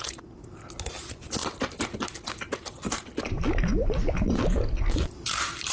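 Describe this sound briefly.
Close-up eating sounds.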